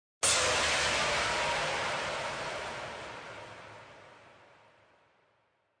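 A cinematic trailer impact hit: a sudden loud boom about half a second in, with a noisy crash over a low rumble that dies away slowly over about five seconds.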